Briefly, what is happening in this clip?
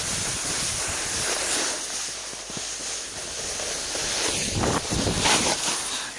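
Wind rushing over the microphone while riding down a ski slope.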